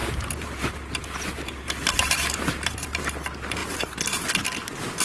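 Footsteps swishing through long meadow grass, with irregular rustles and crackles.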